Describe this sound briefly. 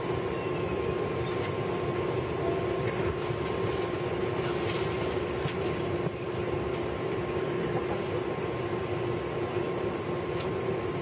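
An R188 New York City Subway car running at steady speed, heard from inside the car: a constant rumble of the wheels on the rails under a steady hum, with a few faint clicks.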